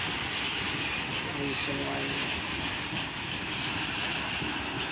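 Long Indian Railways goods train's wagons rolling steadily past a level crossing, wheels running over the rails.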